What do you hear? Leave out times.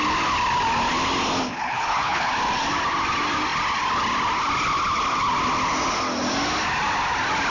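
Car tyres squealing loudly and continuously as the car drifts on cobblestones, spinning up thick tyre smoke, with the engine revving beneath.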